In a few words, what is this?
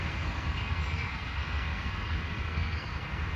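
bird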